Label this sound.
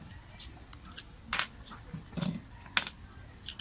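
chicken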